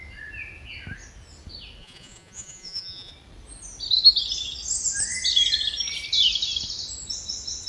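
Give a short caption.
Songbirds singing in bursts of quick, high trilled phrases, with short pauses between the bursts.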